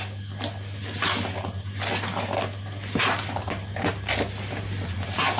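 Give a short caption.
Wooden spatula folding whipped cream and Oreo pieces in a bowl.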